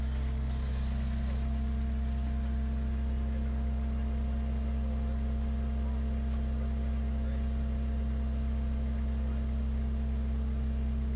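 New Holland grape harvester running steadily while picking, a constant low engine drone with a few steady humming tones above it, heard from inside the cab.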